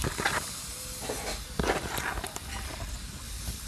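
Pieces of fish sizzling as they go into hot oil and masala in a metal pan. The sizzle starts at the outset, with a few sharp knocks of pieces and the spoon against the pan.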